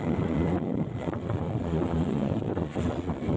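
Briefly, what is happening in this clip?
Wind buffeting the microphone of a moving vehicle, a loud, gusty rumble over road and engine noise while travelling along a road.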